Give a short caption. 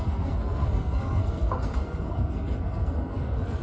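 Electric commuter train pulling away and running on the track, heard from the driver's cab: a steady low rumble with scattered clicks of wheels over rail joints and points.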